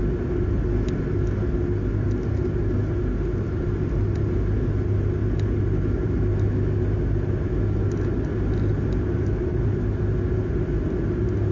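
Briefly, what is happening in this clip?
Passenger ferry's engines running steadily at cruising speed, a continuous low drone with a few held tones, under a steady rush of water and wind, heard from on board.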